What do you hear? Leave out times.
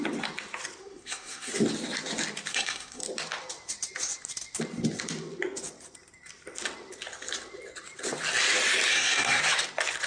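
A square of origami paper being folded and creased by hand on a table: rustling and crinkling in several spells, with sharp little clicks as the folds are pressed.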